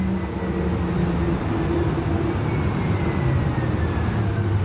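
Siemens S70 low-floor streetcar running, heard inside the passenger car: a steady rumble and hum, with a faint high whine that falls in pitch over the second half.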